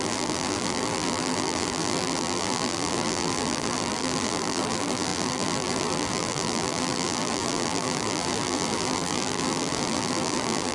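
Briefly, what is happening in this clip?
Steady rush of whitewater from a river cascade and rapids pouring over rocks.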